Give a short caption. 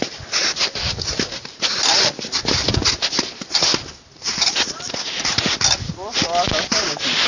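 Hikers' footsteps on snow and loose scree: irregular short steps and knocks of boots on stone, over a hissy, scuffing background.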